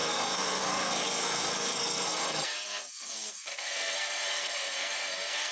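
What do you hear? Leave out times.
Jackhammer bought from Harbor Freight chiselling through a thin concrete basement slab, running loudly and steadily with a few brief pauses.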